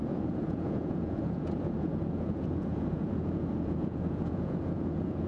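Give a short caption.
Steady cabin noise of a Boeing 737 jet airliner in its climb: an even, deep rush of jet engine and airflow heard from inside the cabin, unchanging throughout.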